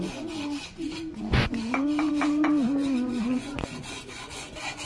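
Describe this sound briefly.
Knives scraping the green outer skin off bamboo tubes: a quick run of rasping strokes on the wood.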